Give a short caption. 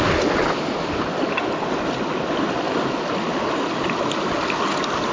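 Shallow mountain stream running over rocks, a steady rush of water, with a few brief knocks or splashes.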